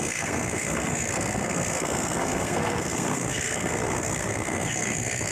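Motorcycle engine running with wind rushing over the microphone, a steady loud noise with no clear breaks, recorded from a moving bike.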